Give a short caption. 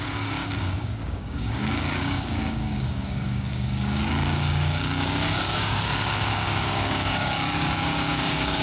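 Street-class gas pickup truck's engine working hard under load as it pulls a weight-transfer sled.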